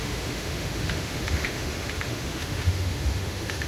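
A steady hiss with a few light clicks and rustles as rope is fed through the sheaves of a multi-sheave pulley block.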